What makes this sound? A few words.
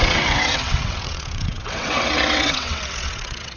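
electric fillet knife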